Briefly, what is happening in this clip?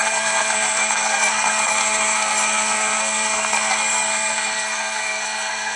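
Mamicooker cordless electric blade coffee grinder grinding coffee beans.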